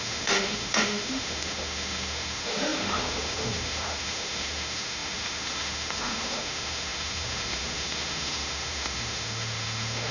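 Shrimp and garlic sizzling steadily in melted butter in a frying pan, stirred with a spatula. The spatula knocks sharply against the pan twice, about half a second in.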